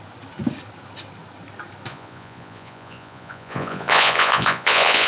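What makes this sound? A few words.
foil pouch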